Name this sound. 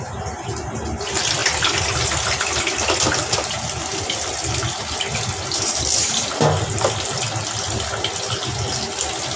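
running water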